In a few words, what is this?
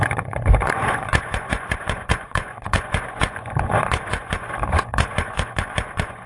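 paintball marker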